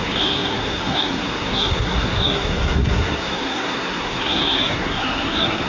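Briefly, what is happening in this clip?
Male narcissus flycatcher singing.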